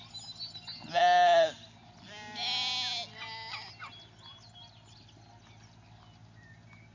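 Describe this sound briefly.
Farm animals calling in a pen.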